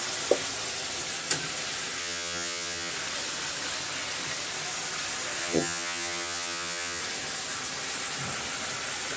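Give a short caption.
Vegetables sizzling as they fry in a metal kadai over a gas flame while a metal spatula stirs them, with a handful of sharp clicks of the spatula against the pan.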